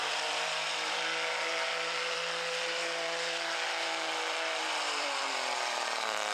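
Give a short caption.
Diesel Dodge Ram pickup pulling a weight-transfer sled at full throttle, its engine running hard at high revs.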